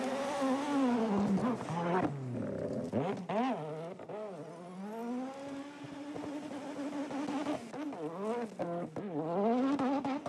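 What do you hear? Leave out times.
A rally car's engine revving hard, its pitch swinging up and down again and again as the car slides through dirt, with several brief dips and a few high whining sweeps on top.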